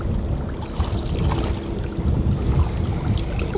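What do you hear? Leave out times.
Wind buffeting the microphone and choppy sea water washing around a boat under way, over a steady low drone from the boat's motor.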